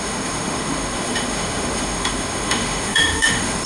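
Kitchen utensils clinking against dishes: a few faint clicks, then several louder, ringing clinks in the last second.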